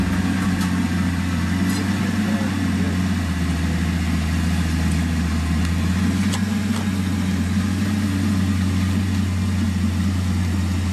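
Crawler bulldozer's diesel engine running steadily as the dozer travels, a constant low drone.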